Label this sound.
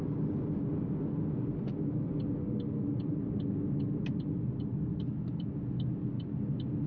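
car interior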